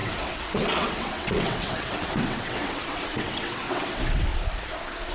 caprauna, fereira, water & steps in tunnel
soundmap international: social ambiences/ listen to the people in & outdoor topographic field recordings